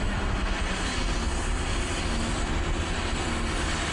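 Tipper semi-trailer dump truck's diesel engine running steadily with its bed raised while it unloads sand: a continuous heavy rumble with noise spread over it.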